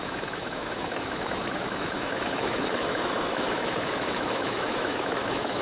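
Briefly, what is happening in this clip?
Coal-fired 7¼-inch gauge live-steam Wren locomotive running, with steam hissing over rapid exhaust beats.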